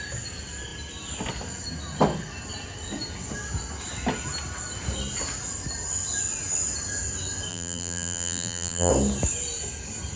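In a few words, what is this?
insects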